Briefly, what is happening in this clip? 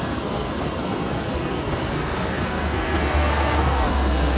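Water rushing over a river weir in a loud, steady roar of white water.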